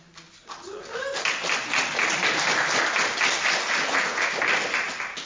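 Audience applauding: dense clapping starts about half a second in, carries on steadily, and tails off near the end, with a voice or two mixed in at the start.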